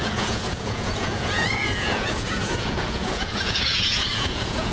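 Mine-train roller coaster running along its track at speed: a loud, steady rumble and rattle of the train heard from the open car.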